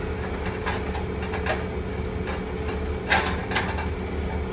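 A silicone spatula scraping and knocking against a skillet as chicken pieces in teriyaki sauce are stirred: a handful of short scrapes, the loudest about three and a half seconds in, over a steady low hum.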